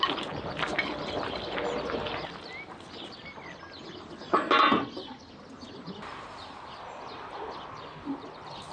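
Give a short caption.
A pot of stuffed cabbage rolls simmering and steaming, with a metal spoon clicking against the pot a few times as it works over the rolls.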